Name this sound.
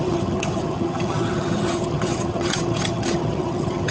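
paintbrush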